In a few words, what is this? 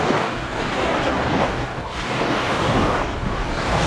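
lake waves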